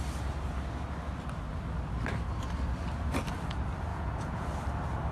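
Steady low background rumble, with one sharp click a little before halfway through and a fainter click about a second later.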